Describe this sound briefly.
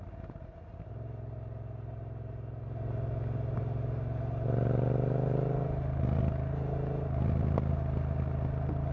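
2016 Triumph Bonneville T120's 1200 cc parallel-twin engine running under way.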